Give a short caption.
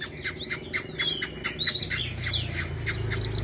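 Caged female sunbird singing: repeated thin, high chirps and quick sweeping notes.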